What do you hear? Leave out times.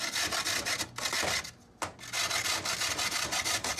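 Rapid rasping strokes of food being grated on a metal box grater, in three runs with short breaks between them.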